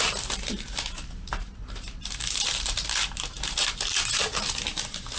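Foil trading-card pack wrappers being torn open and crinkled by hand, in a series of short irregular rips and rustles.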